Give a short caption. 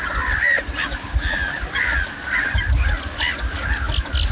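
A flock of birds calling, many short overlapping honking calls without a break, over a low rumble underneath.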